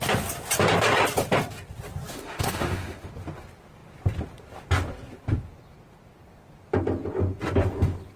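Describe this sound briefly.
Clatter and knocks of a Smev 9222 stainless-steel hob-and-sink combination unit being picked up, carried and lowered into the cutout in a laminate worktop.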